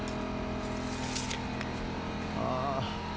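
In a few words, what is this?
air compressor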